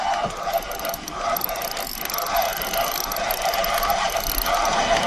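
A fishing reel being cranked, its gears whirring and ticking steadily as line is wound in on a fish that has just bitten.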